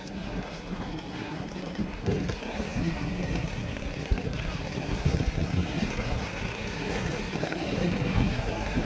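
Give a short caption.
Bicycle rolling along a trail: a steady rumble of tyres and wind on the microphone, with scattered clicks and rattles from the bike.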